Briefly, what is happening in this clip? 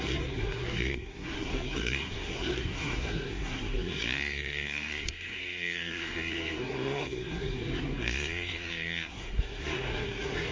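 A small dirt bike's engine heard from on board while racing. It revs up and down over and over as the throttle opens and closes through the track's corners and straights.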